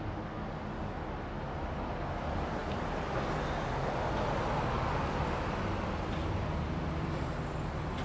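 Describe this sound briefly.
Road traffic: a vehicle passing.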